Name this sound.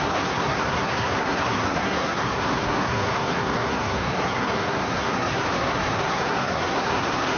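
rain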